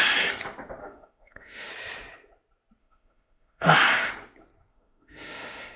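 A man breathing heavily. A loud sigh out at the start, a softer breath in about one and a half seconds in, another loud sigh out about three and a half seconds in, and a soft breath in near the end.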